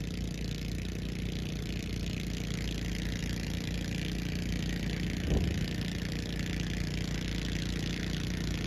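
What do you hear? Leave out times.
Garden tractor pulling engine running hard under load as it drags a weight-transfer sled down the track, a steady pulsing engine beat.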